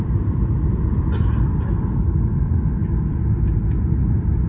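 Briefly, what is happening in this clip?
Airliner cabin noise.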